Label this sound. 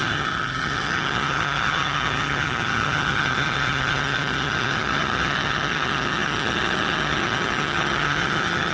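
paramotor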